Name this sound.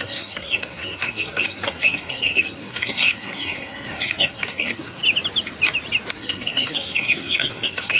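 chick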